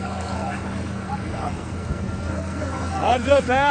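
Men's voices talking over a steady low hum, like a running engine, with a louder voice calling out about three seconds in.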